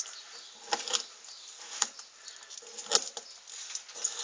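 A few short scrapes and clicks from a thin, flexible filleting knife and the unscaled skin of a red snapper fillet as the skin is cut away from the flesh.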